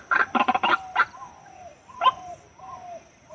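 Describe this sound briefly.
White-breasted waterhen calling.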